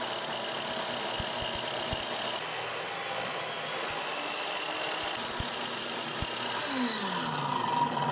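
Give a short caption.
Chicago Electric sliding compound miter saw running and cutting into a wooden board, making plunge cuts to cut out a rectangular opening.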